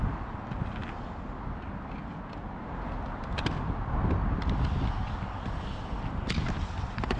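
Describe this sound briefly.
Inline skate wheels rolling over concrete ramps, a steady low rumble.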